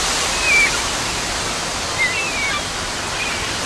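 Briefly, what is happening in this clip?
Steady wash of small sea waves breaking on a sandy shore.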